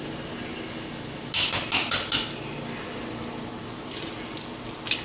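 An egg being cracked on the rim of a plastic mixing bowl: about five quick sharp taps just before the middle, then fainter small clicks near the end.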